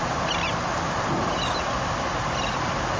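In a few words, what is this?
birds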